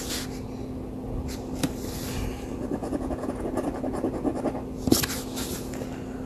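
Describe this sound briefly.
Scratch-off lottery ticket being scratched by hand, its coating rasping away in a run of short strokes.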